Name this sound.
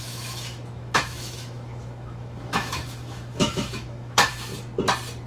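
bench scraper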